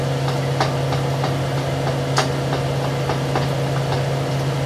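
Bacon frying in a pan of bubbling fat, spitting irregular pops and crackles, two of them louder than the rest. A steady low hum runs underneath.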